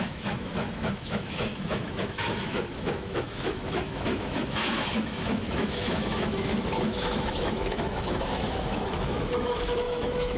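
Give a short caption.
Hunslet tank steam locomotive working along the line, its exhaust chuffing in an even rhythm over the running gear.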